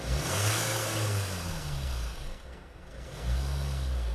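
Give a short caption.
2024 Kia Sorento's 2.2-litre four-cylinder turbodiesel idling steadily.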